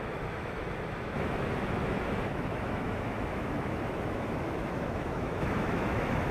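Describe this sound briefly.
Waterfalls and cascades over travertine ledges: a loud, steady rush of falling water, its level shifting abruptly several times.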